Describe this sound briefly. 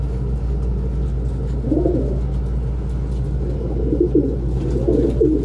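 Domestic pigeons cooing.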